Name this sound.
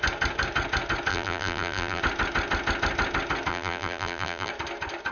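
diesel engine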